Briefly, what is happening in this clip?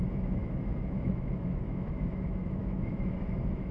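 Alfa Romeo Giulietta QV driving at about 240 km/h, heard inside the cabin: a steady rush of wind and tyre noise under the hum of its 1750 turbocharged four-cylinder.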